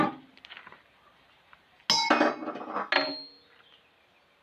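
Hammer striking a steel JCB bucket pin: a knock just after the start, then a quick run of metallic clanks about two seconds in and a last clang a second later that rings on briefly.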